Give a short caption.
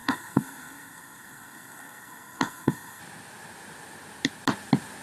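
Computer mouse button clicking.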